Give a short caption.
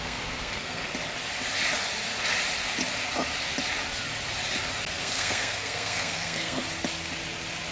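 Onion-tomato masala sizzling in mustard oil in a metal kadai, with a steady frying hiss that swells a few times as it is stirred. A flat metal spatula scrapes and taps against the pan now and then.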